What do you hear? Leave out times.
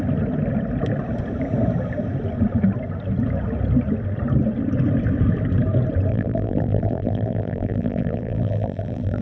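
Water noise muffled by a GoPro's waterproof housing during a scuba dive, steady and heaviest in the low range.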